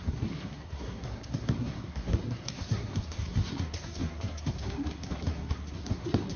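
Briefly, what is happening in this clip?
Hoofbeats of a ridden horse moving over sand arena footing, a steady run of footfalls.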